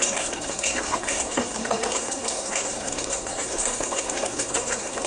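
Thick zucchini adjika boiling in a large pot, its bubbling surface giving faint, irregular pops and plops.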